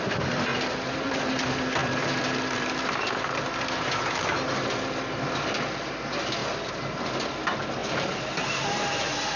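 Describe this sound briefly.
Firewood processor at work: its machinery running steadily with knocks and clicks while a log is cut by the circular saw and pushed through the splitting wedge.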